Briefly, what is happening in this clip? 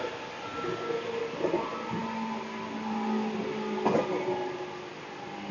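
Seibu 2000 series electric train running, heard from inside the car: steady whines from the traction motors and gears at several pitches, with rail-joint clicks.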